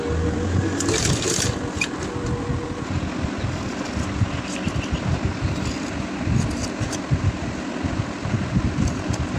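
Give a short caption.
Cotton fabric being handled and folded at a sewing machine.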